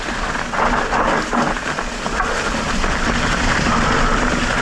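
Electric mountain bike tyres rolling fast over a dirt trail covered in dry leaves, a steady crackling rush with a few sharp clicks about a second in.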